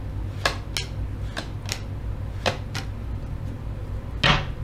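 Tarot cards handled in the hands, giving short sharp clicks and snaps: about six light ones over the first three seconds and a louder one about four and a half seconds in, over a low steady hum.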